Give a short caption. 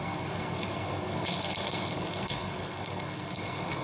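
Close-up eating by hand: mouth smacks and chewing.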